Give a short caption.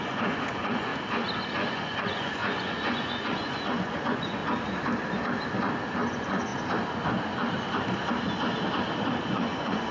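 BR Standard Class 4MT 4-6-0 steam locomotive 75069 pulling away under steam.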